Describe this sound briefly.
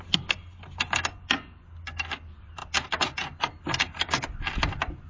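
Hand ratchet wrench clicking in short strokes as it tightens the lock nut holding a garden tractor seat.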